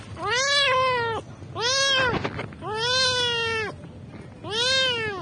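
A kitten meowing four times, each meow about half a second to a second long and rising then falling in pitch.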